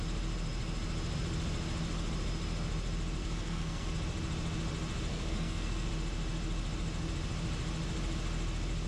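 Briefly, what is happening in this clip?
Helicopter in flight: steady, loud rotor and engine noise, a deep drone with a few held tones above it, unchanging throughout.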